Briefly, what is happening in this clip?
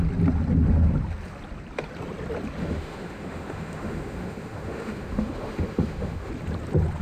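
Kayak being paddled through shallow creek water: paddle blades dipping and splashing stroke after stroke.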